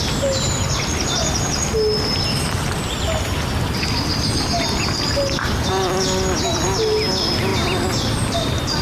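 Swamp ambience of birds and insects: runs of quick, high-pitched chirps repeat throughout over a low, steady background noise. Short low calls come back every second or so, and a fuller, deeper call sounds about five and a half seconds in.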